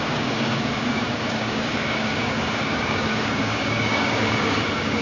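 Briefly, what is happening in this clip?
Queensland Rail SMU 200 series electric train approaching along the platform, its running noise growing gradually louder.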